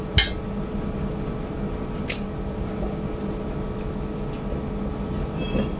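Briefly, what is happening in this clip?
Eating by hand: fingers wiping the last of a curry off a plate, heard as scattered sharp clicks and small wet sounds, over a faint steady hum.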